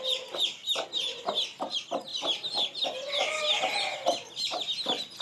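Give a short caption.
A brood of chicks peeping continuously in rapid high chirps while the mother hen clucks steadily among them. Several longer, louder chicken calls stand out.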